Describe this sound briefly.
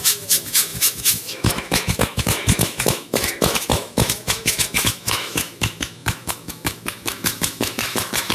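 Fingers rubbing and kneading through oiled hair on the scalp in quick, rhythmic, crackly strokes.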